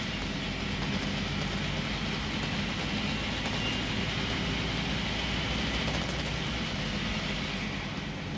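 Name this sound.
bus engine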